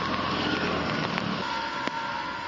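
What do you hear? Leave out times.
Cars driving along a flooded street, their tyres hissing and swishing through standing water.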